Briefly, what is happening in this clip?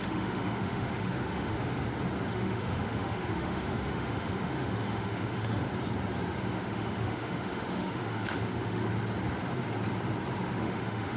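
Steady low mechanical hum.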